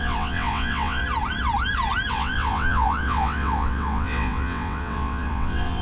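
Emergency vehicle siren on the yelp setting, its pitch sweeping up and down about three times a second and fading near the end, over the low hum of idling traffic.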